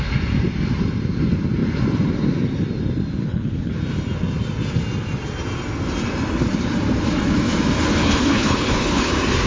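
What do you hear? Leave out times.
Jet noise from the four Pratt & Whitney F117 turbofans of a Boeing C-17 Globemaster III on final approach. The noise builds as the aircraft comes close, with whining tones that fall in pitch.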